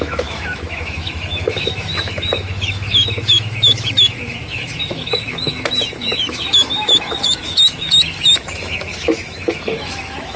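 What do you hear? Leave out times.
Ducklings peeping continuously, a chorus of short, high, downward-sliding peeps, with scattered soft taps of bills pecking feed off a plastic tray.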